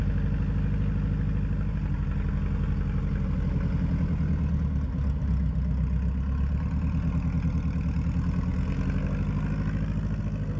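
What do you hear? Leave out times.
Single-engine bush plane's piston engine and propeller running as the plane taxis over the strip.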